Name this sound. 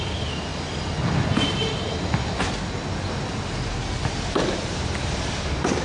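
knocks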